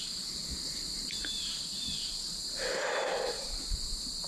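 Steady chorus of crickets, with one heavy, breathy exhale close to the microphone about three seconds in.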